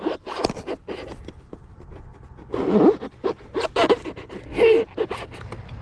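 Long knife blade cutting and sawing into a hot tub's foam insulation: a run of short, irregular rasping strokes.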